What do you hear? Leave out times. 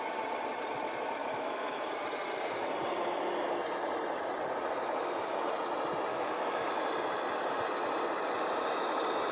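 Radio-controlled Humvee-style 4x4 model driving on asphalt, its motor and drivetrain running steadily.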